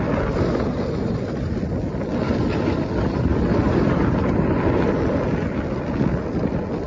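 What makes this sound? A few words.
wind noise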